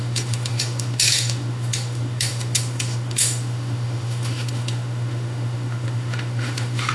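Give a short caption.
Metal clicks and clacks of airsoft pistol parts being handled and fitted together: the WE G18C's steel outer barrel going into its steel slide and the slide going back onto the frame. The clicks come in several short groups.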